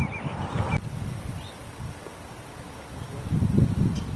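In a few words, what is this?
bird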